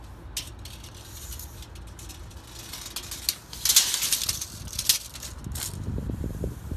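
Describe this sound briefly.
Steel tape measure being pushed up a wall, its blade clicking and rattling in irregular ticks.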